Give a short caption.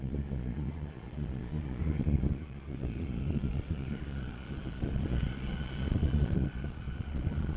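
Turbofan whine from a rear-engined business jet moving along the runway.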